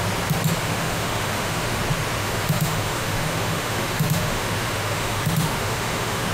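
Computer mouse button clicking in four quick pairs, over a steady low hum and hiss.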